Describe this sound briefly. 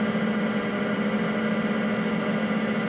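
IBM PC AT (5170) running steadily: the hum of its cooling fan and the spinning Seagate ST-4038 MFM hard drive.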